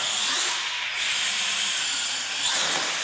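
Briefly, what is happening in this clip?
Radio-controlled monster truck's small motor whining as it drives across the concrete floor.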